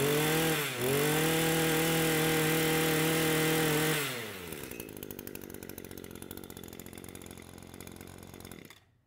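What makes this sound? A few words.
brush cutter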